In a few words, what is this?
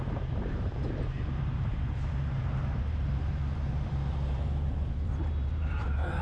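truck engine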